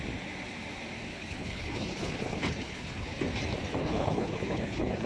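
Wind buffeting the microphone over the low, steady rumble of heavy machinery, with a few sharp clicks. The buffeting grows louder about three and a half seconds in.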